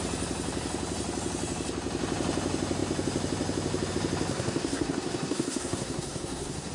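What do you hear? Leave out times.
Band sawmill running steadily with a constant mechanical drone, its blade cutting through mahogany.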